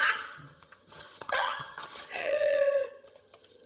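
Wordless vocal reactions from a person opening a gift: a short exclamation about one and a half seconds in, then a longer drawn-out one that slides down in pitch.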